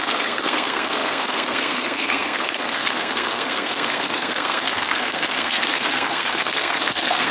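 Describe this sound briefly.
Stream water flowing steadily: an even rushing hiss, mostly high and with little low rumble.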